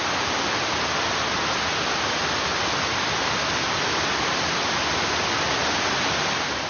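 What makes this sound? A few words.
creek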